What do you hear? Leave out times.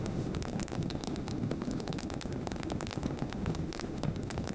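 Wood campfire of dry sticks crackling, with frequent irregular sharp pops over a low steady rush.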